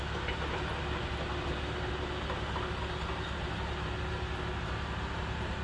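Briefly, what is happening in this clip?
Heavy diesel engine running steadily, a constant low drone that holds at the same level throughout.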